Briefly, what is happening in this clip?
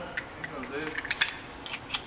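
Small metallic clicks and clacks of loading 9mm cartridges into the HK VP9 pistol's magazine and handling the gun, in irregular bursts.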